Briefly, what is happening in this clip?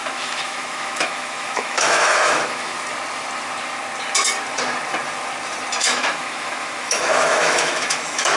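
Kitchen handling clatter: a glass baking dish going onto a wire oven rack and the oven door being shut. It comes as a string of sharp knocks and clicks.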